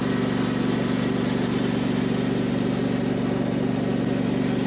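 Ride-on mower engine running steadily as the machine is driven along, a constant low engine note that does not change in pitch or loudness.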